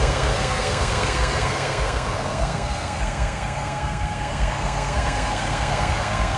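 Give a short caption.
Pickup's Vortec V8 engine idling with a steady low rumble, faint steady tones running above it.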